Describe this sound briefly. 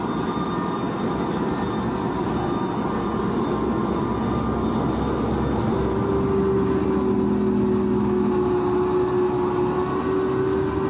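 UD Quester tractor units' GH8E six-cylinder diesel engines (280 hp) running as loaded trucks pull past, one after another.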